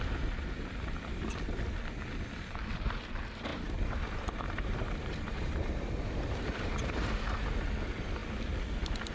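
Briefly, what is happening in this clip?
Wind buffeting the camera microphone over the crunch and rattle of a mountain bike rolling on a rocky dirt trail, with a steady low rumble and scattered sharp knocks.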